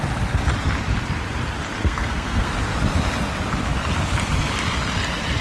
Sound effects > Vehicles
Recording of a car near a roundabout in Hervanta, Tampere, Finland. Recorded with an iPhone 14.
outside, car, vehicle, automobile